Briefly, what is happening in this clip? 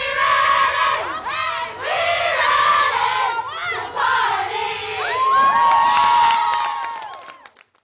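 A group of young women shouting and cheering together in a team cheer, with hand clapping.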